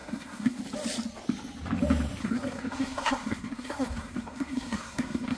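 Chickens and chicks calling continuously, a steady jumble of many overlapping calls.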